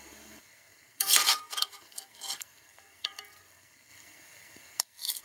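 A few short scrapes and clinks of a metal ladle against a cast-iron kazan of stew, the loudest about a second in, with a sharp click near the end.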